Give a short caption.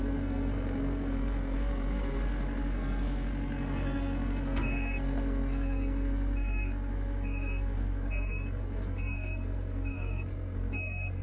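Diesel machine engine running and changing speed a couple of times.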